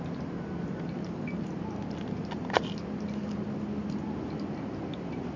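Wood campfire crackling: scattered small pops and ticks over a steady background hiss, with one sharp snap about halfway through.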